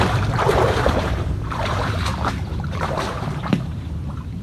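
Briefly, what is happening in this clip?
Angler wading through a shallow river.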